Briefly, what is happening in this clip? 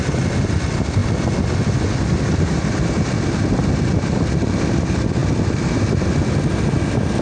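Motorcycle riding at steady speed: engine and road noise heard from the rider's seat, mixed with wind rushing over the microphone, with a faint steady engine whine above it.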